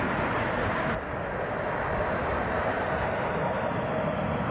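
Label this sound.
jet airliner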